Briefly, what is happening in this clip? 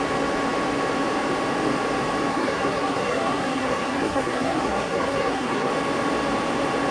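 Steady hum of a powered-up Mazak CNC lathe standing idle, fan-like noise with a few steady tones and no cutting.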